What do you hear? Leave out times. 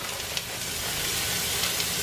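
Chunks of pre-cooked chicken tipped from a bag into hot oil in a pot.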